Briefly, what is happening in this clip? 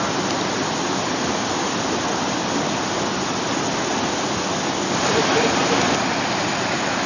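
Rushing water of river rapids.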